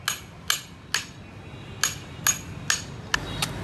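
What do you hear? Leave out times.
Hammer striking the back of a large knife again and again, driving the blade through a grouper's head and bones.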